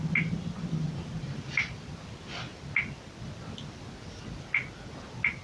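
Five short, sharp clicks at uneven gaps of about a second, from tapping through an LG G4c smartphone's settings menu, over a faint low hum.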